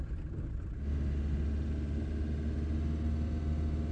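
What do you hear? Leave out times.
Camping-car engine and road noise heard from inside the cab while driving.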